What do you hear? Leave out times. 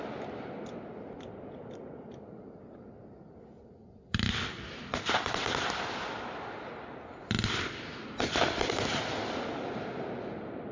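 Fireworks going off.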